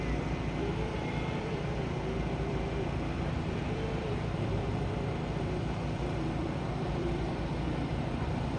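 Steady engine noise that holds at an even level.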